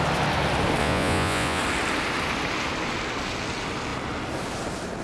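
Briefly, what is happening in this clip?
Street traffic.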